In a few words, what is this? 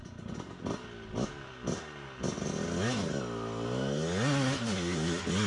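motorcycle engine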